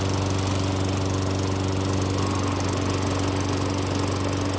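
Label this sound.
lawn mower engine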